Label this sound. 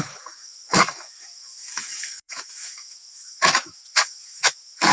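harvesting chisel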